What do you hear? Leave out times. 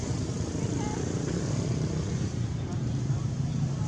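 Steady low rumbling background noise with a fainter hiss above it, unchanging throughout, with no distinct event standing out.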